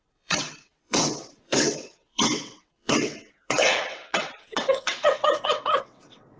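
A pan slammed down again and again to smash chocolate and almonds: about six heavy strikes a little over half a second apart. A burst of laughter follows near the end.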